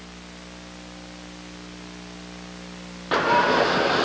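Steady electrical mains hum on the recording, then a sudden loud rush of noise about three seconds in.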